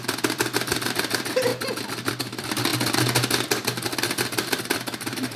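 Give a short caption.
Plastic buttons of a Cara Splash (Pie Face Showdown) two-player game being slapped rapidly by both players, a fast clatter of clicks and knocks as they race to fling the foam at the other's face. A low steady hum runs underneath.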